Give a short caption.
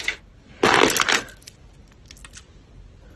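Costume jewellery clinking and rattling as a hand rummages through a tub of beads, chains and metal pendants. Several short rounds of clinking.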